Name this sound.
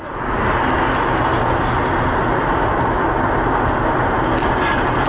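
car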